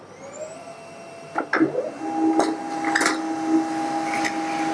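Samsung ML-2161 laser printer starting a print job: a rising whine as its motors spin up, several clicks as the paper is picked and fed, then a steady hum of the running mechanism from about two seconds in.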